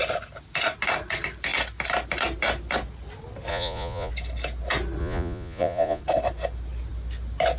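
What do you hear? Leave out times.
A thin stick scraping the inside of a clear plastic mixing cup to get the last of the pour out.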